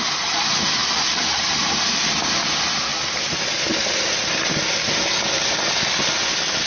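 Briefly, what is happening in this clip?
Pork belly strips, a steak and chicken skewers sizzling on the grates of a Weber gas grill.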